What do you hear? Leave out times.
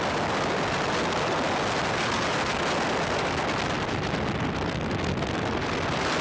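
A 22-foot Velocity 300X powerboat running under way, its engine note soon buried under loud wind rushing over the microphone.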